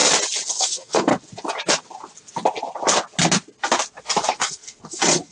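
A cardboard trading-card box and its plastic wrap being torn open by hand: a run of irregular crinkles and rips.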